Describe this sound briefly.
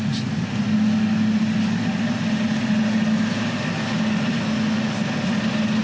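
Steady low droning hum of airport terminal background noise, with faint indistinct voices of people around.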